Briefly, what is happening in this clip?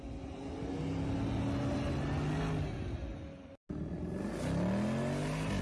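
Land Rover Defender V8 engine revving hard through its exhaust, revs climbing and dropping again and again as the truck slides in loose sand.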